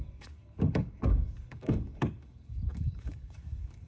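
About six knocks and thumps over two and a half seconds, the loudest a little over a second in: footsteps beside the car and its front door being opened.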